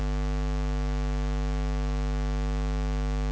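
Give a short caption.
Steady electrical mains hum with a faint hiss underneath, unchanging throughout, with no other sound. This is the noise of the transfer chain laid over silent home-movie film.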